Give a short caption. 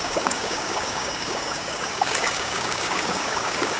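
Water sloshing and splashing in a few short bursts, over a steady faint high hiss.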